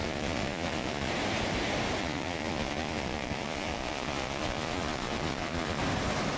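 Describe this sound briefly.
Rough surf breaking on the shore, a steady loud rush, with wind buffeting the microphone.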